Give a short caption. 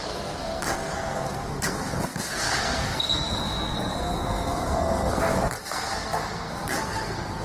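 Volleyball serves: sharp smacks of a hand striking the ball and the ball landing on the gym floor, about a dozen short impacts spread through, over a steady background noise.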